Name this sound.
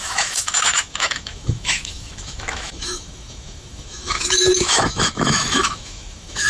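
sprinkles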